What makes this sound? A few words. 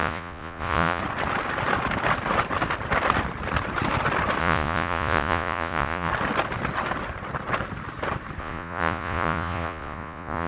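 wind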